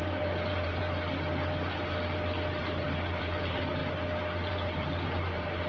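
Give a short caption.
Bele fish frying in hot oil in a kadai on a gas stove: a steady, even sizzle over a constant low hum.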